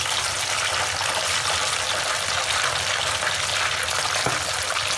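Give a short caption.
Sun-dried snakeskin gourami deep-frying in a wok of hot oil.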